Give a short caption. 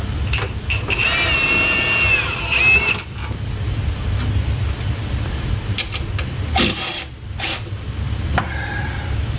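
Milwaukee cordless impact wrench driving bolts on the rear suspension, in four bursts of motor whine.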